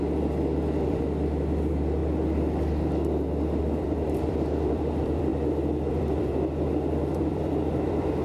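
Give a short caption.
KiHa 40 diesel railcar under way, heard from inside the car: the diesel engine's steady low hum over the rumble of wheels rolling on the rails.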